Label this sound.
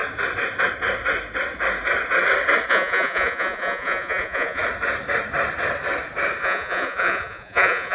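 model train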